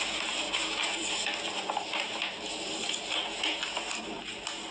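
A sheet of drawing paper crackling and rustling as it is unrolled and handled, with many small irregular crackles.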